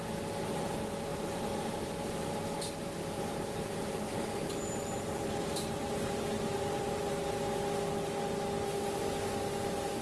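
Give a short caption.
PVC cling film cast line and its winder running: a steady mechanical hum with several steady tones.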